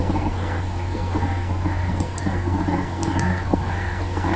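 Two pairs of light computer mouse clicks, each a quick press and release, over a steady low electrical hum and room noise.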